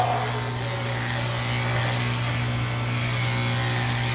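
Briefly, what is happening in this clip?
Electric pet clippers running with a steady hum while shaving a cat's heavily matted coat.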